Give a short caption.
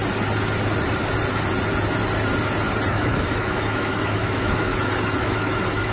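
John Deere tractor engine running steadily under load while its PTO drives a crankshaft spading machine with a seed drill.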